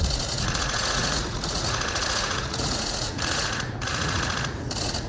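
Press cameras' shutters firing in rapid bursts, several runs of fast clicks with short breaks between them.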